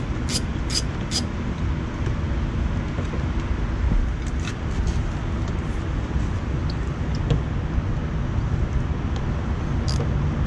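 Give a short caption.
Hand ratchet with a 10 mm socket clicking in runs of quick, even clicks as bolts are backed out of the underside of the front end, over a steady low background rumble.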